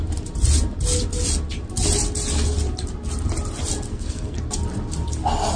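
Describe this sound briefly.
A bare hand mashing and mixing rice with mashed vegetable bharta and crushed papad on aluminium foil, making irregular wet squishes and crinkles.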